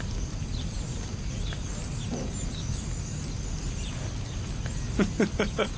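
Low, steady background, then from about five seconds in, men laughing in a quick run of repeated 'ha' pulses, about five a second, that grows louder toward the end.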